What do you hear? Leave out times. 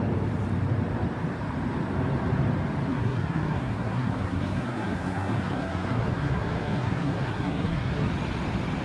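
Airbus A320's CFM56 turbofan engines heard from the ground as a steady low jet rumble while the airliner climbs away.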